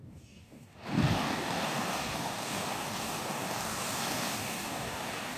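Strokkur geyser erupting: a sudden burst with a low thump about a second in, then a steady rush of water and steam that slowly eases.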